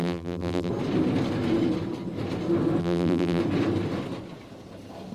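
Museum train running on the rails, heard from the locomotive's cab: a steady rumble with light clatter, dropping sharply in level about four seconds in.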